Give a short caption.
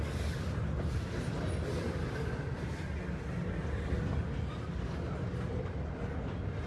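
Railroad cars of a passing train rolling steadily along the track, with continuous wheel-on-rail noise.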